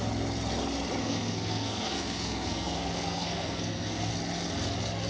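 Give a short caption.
Offshore powerboat engines running hard at speed over the rush of churned water.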